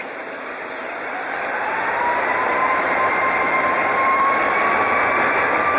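The Rolls-Royce Trent 892 turbofan engines of a Boeing 777-200ER spooling up, typical of the start of a takeoff roll: a whine rising steadily in pitch over a rush of engine noise that grows louder throughout.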